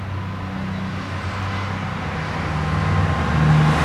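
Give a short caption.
JR KiHa 75 diesel multiple unit approaching, its diesel engines giving a steady low drone that grows louder throughout.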